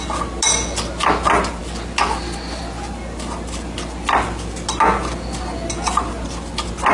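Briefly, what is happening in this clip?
Metal spoon clinking and scraping against a glass bowl while mixing crushed Oreo cookie crumbs.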